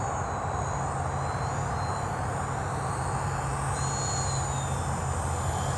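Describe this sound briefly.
Radio-controlled model biplane's engine in flight.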